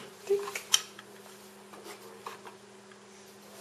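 Small plastic and metal cable connectors being handled and pushed together: a sharp click about half a second in, another just before a second, then lighter rattles and taps. A steady low hum runs underneath.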